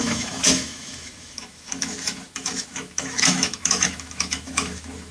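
Scattered light clicks and taps of a metal clutch brake disc and tooling being handled and positioned on a drill-press table, with one sharper click about half a second in, over a faint steady hum.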